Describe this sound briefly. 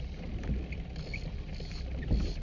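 Boat's outboard motor running slowly at trolling speed, a steady low rumble, with water against the hull.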